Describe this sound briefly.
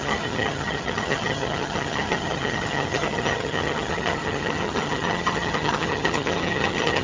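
Motor-driven sugarcane juicer running steadily, its rollers crushing cane stalks with a continuous mechanical rattle over a constant hum.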